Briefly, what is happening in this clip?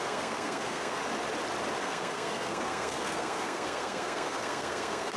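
Swollen, fast-flowing muddy river rushing steadily, with a few brief splashes.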